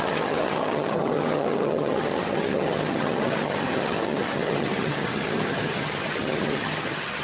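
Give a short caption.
Heavy rain falling steadily.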